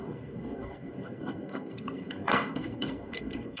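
Pen drawing on paper: faint, short scratching strokes as lines are inked. A single sharp click about two and a half seconds in is the loudest sound.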